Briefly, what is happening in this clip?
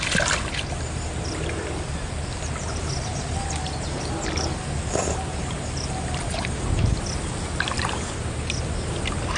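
Splashing in shallow pond water.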